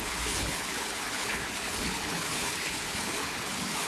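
Spindleless log debarker and rounding machine running, its hydraulically pressed knife shaving bark and wood from a turning log. It makes a steady, dense hiss of cutting over a low machine rumble.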